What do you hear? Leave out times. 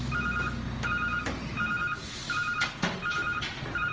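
Freightliner Condor diesel garbage truck's engine revving up.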